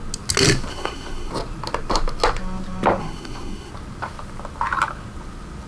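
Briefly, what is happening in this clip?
Hands handling a cardboard trading-card box and a stack of cards: scattered light taps and clicks.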